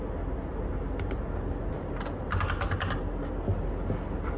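Typing on a mechanical computer keyboard: scattered key clacks, with a quick flurry of keystrokes a little after halfway through.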